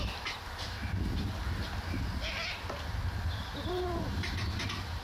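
Two short animal calls, each rising and falling in pitch, one at the start and one about three and a half seconds in, over a steady low rumble.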